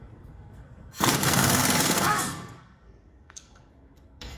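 Impact wrench hammering on a suspension bolt for about a second and a half, then trailing off, as the front leaf-spring hardware is loosened; a quieter mechanical rattle starts near the end.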